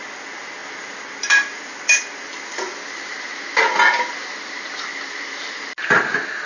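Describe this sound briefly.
Metal spoon and slotted spatula scraping and clinking against a pot while onions, tomatoes and green chillies are stirred as they fry, over a steady faint sizzle.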